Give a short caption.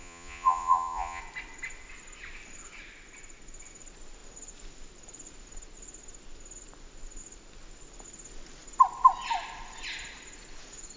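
Night-time forest chorus of insects.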